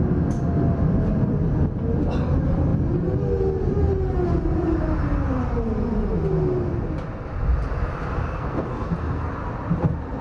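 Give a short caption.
Tram rolling on its rails.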